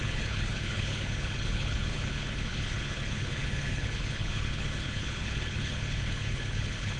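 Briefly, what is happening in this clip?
Helicopter in flight heard from inside the cabin: a steady drone of rotor and engine with a thin, steady high whine above it.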